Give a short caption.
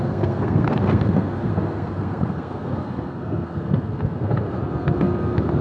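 Motorcycle running at a steady cruise, its engine note drifting slightly up and down with speed, under heavy wind noise on the microphone.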